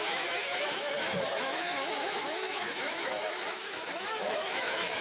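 Several radio-controlled 2WD model buggies racing on a dirt track, their small motors whining and rising and falling in pitch as they accelerate and brake, with spectators' chatter underneath.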